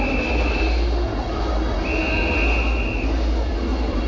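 Long, steady high-pitched whistle blasts at a street carnival. One blast ends about a second in and another lasts over a second from about two seconds in. A continuous deep sound-system bass runs underneath.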